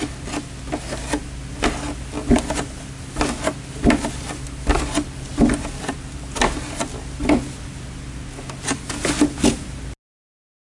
Barefoot Walking Footsteps on Wood
Foley recording of a barefooted person walking on hardwood floors.
hardwood, barefeet, foot, bare-feet, barefoot, feet, step, creaky, walk, footsteps, foley, bare-foot, floor, squeaking, wood, steps